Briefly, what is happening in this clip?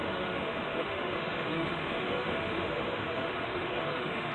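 Gravel hopper cars rolling slowly along the track, with a steady mechanical noise from their wheels and running gear.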